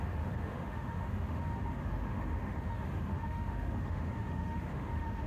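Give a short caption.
Passenger ferry's engines running steadily under way: a low drone with a steady high whine over it.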